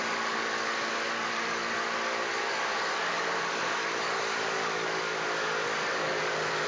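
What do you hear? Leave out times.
Tractor engine driving a PTO silage cutter, running loud and continuous while green fodder is fed into the chopper.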